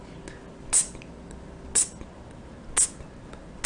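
Hi-hat beat imitated with the mouth: short, hissy 'tss' sounds, evenly spaced about once a second, marking the steady pulse of a 4/4 bar.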